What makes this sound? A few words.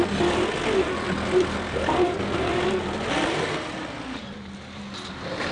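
track loader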